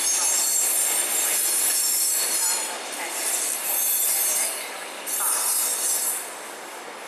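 Tranz Metro EH electric unit's wheels squealing as it crosses the curving tracks and points into the station: a high screech in three long stretches that dies away about six seconds in, over the steady rumble of the train.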